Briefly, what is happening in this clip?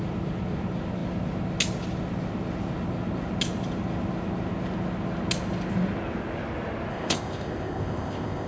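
EMD GP38 diesel locomotive idling.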